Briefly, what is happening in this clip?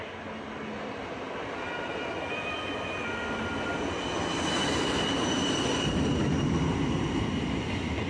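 Passenger train coaches rolling along the platform track as the train pulls out, with wheel squeal whining over the rolling noise.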